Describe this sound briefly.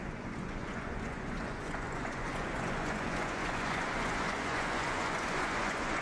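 A large seated audience applauding.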